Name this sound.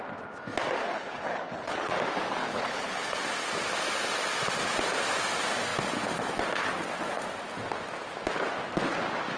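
firework fountain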